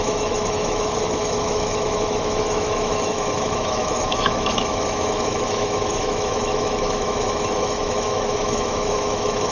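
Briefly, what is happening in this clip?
Electric pottery wheel spinning at a constant speed: a steady motor hum of unchanging pitch.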